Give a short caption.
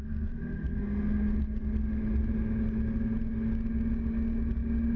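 Motorcycle engine running at road speed, with heavy wind rumble on the microphone.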